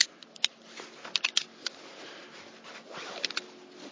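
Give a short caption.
Irregular sharp crackles and clicks with soft rustling, from camping gear being handled close to the microphone.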